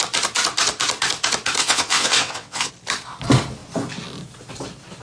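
Tarot cards being shuffled by hand: a quick, even run of card clicks, about six a second, that stops about two seconds in, followed by a thump as the deck or a card is put down.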